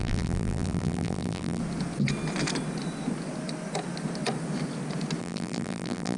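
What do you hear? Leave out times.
Small clicks and light scrapes of hand work on a fridge's 12-volt wiring terminal block: wires being seated and a screwdriver turning the terminal screws.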